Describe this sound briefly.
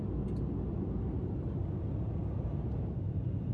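Jet airliner in cruise flight heard from inside the passenger cabin: a steady, low drone of engines and air rushing past the fuselage.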